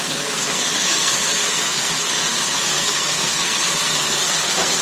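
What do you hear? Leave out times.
King mackerel fillets sizzling steadily in hot olive oil and melting butter in a cast-iron skillet.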